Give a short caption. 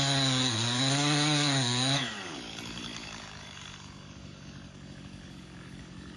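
Two-stroke chainsaw running at low speed.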